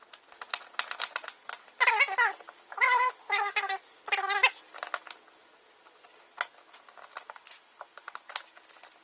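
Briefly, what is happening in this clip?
Sharp clicks and scrapes of a screwdriver on the terminal screws of a NEMA 6-50 receptacle as the wires are tightened down.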